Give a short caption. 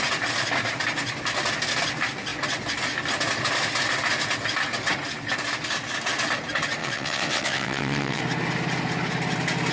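Rock crusher running with a continuous din of crunching and knocking as stone is broken.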